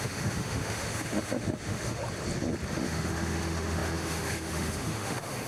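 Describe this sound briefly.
Rushing river water churning around an inflatable raft, a steady wash with wind buffeting the microphone.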